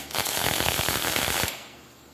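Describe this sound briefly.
Electric arc welding on 316 stainless steel.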